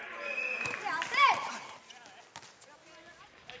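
Men's shouts during a five-a-side football game in the first half, then a quieter stretch of scattered knocks from the ball being kicked and bouncing on the concrete court and running footsteps.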